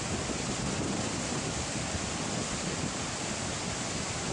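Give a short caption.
Steady rush of water pouring over rocky cascades, mixed with wind buffeting the microphone.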